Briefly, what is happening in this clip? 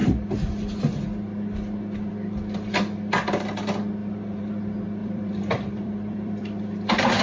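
Scattered clicks and knocks of objects being handled.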